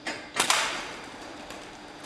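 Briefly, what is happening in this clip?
PCP air rifle being worked and fired.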